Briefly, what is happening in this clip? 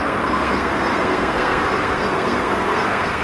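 FS E656 electric locomotive drawing a train slowly into the station: a steady rolling rumble that grows a little louder.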